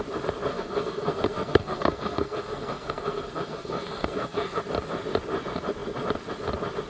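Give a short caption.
Fishing reel's drag clicking in a fast, uneven run as a hooked fish pulls line off the spool, with the reel being cranked.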